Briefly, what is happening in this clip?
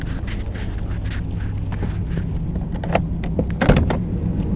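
Class A motorhome engine running with a steady low drone.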